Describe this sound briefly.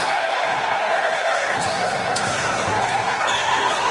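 Live basketball game sound in a gym: a ball bouncing on the floor amid players' and spectators' voices, echoing in the hall.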